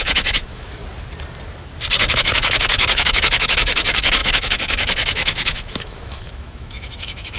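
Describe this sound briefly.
Hand-drill fire-starting: a mullein-stalk spindle spun between the palms, grinding into a wooden fireboard and building up black char dust toward an ember.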